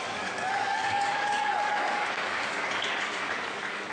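Audience applauding in an ice arena, the clapping slowly fading, with a faint held tone about a second in.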